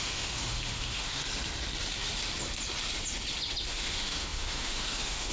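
Dry maize stalks and leaves rustling as they are pulled and handled, with a few faint bird chirps a little past halfway.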